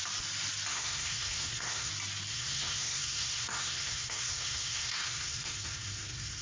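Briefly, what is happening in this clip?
Chopped shallots and green chillies sizzling in hot oil in a stainless steel kadai, stirred with a metal spatula that scrapes and clicks against the pan.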